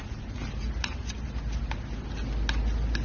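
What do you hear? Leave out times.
Metal palette knife scraping and spreading thick paint across a flat surface: many short scrapes and soft clicks, with a steady low rumble underneath.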